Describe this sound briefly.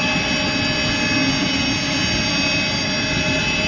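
Swiwin 300 RC micro turbine engine spinning with a steady whine of several high held tones over a low hum.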